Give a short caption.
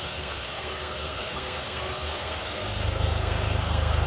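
2-inch indexable shoulder-milling cutter on a CNC mill spindle, taking a light constant-ramp profiling cut in 4140PH steel at 1530 rpm. A steady hiss runs throughout.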